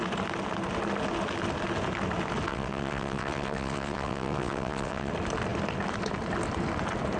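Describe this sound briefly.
E-bike rolling over a dirt and gravel track: steady tyre crunch and rattle full of small irregular clicks, with a faint steady hum underneath.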